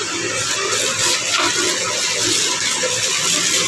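Masala paste sizzling steadily in mustard oil in a steel kadhai as it is fried on a medium flame, with one short crackle about one and a half seconds in.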